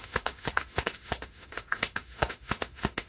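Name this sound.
playing cards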